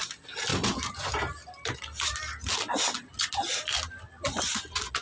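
Close-up chewing of crisp fresh cucumber: a quick, irregular run of sharp crunches with the mouth working between bites.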